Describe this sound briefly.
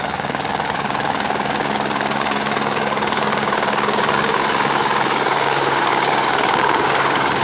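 Light helicopter coming in and landing.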